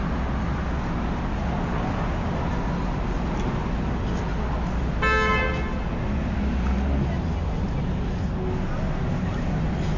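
Steady rumble of city street traffic, with a car horn sounding once, briefly, a little past halfway through.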